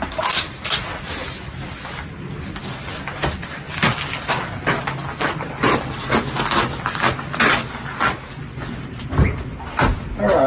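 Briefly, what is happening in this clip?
Scattered light clicks and knocks of rifle and shooting gear being handled, and footsteps on gravel.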